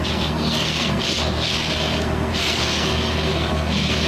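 Packaging rubbing and rustling in a run of short, irregular scraping strokes as a 1:64 diecast car is worked out of its box.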